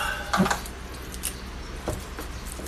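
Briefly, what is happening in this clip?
Scattered light clicks and knocks of plastic parts being handled on a top-loading washing machine, over a steady low hum.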